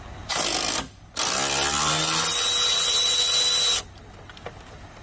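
Power ratchet spinning a 10 mm bolt off a door check. A short burst comes first, then a longer run that speeds up into a steady whine and stops suddenly about four seconds in.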